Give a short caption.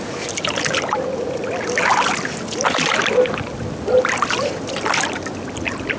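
Oars stroking through the water as a small boat is rowed.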